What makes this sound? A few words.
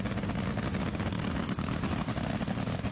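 race car engine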